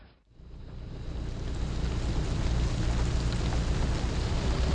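Rain falling on a car's windscreen, fading up after a brief near-silent gap about half a second in and then steady, with a low rumble underneath.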